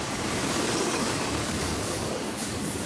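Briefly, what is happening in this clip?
BNSF double-stack intermodal freight train's well cars rolling past close by: a loud, steady rumble of steel wheels on rail, broken by repeated sharp clacks and knocks, with a faint high wheel squeal at times.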